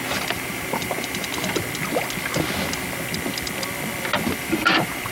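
Water slapping and light knocks against a small fishing boat's hull as a fish is reeled in, with scattered small clicks. There are two sharp knocks near the end, the louder one about five seconds in.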